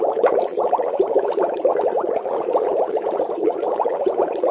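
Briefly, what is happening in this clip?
Steady water bubbling, a dense, even stream of small bubbles popping that does not change.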